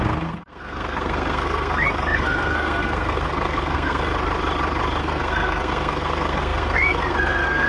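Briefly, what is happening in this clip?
Steady engine running.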